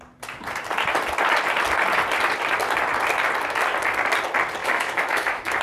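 Audience applauding: many hands clapping together, starting suddenly just under half a second in and thinning out near the end.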